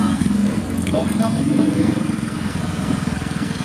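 Small motorcycle engine running steadily under way, with a low, even, pulsing drone.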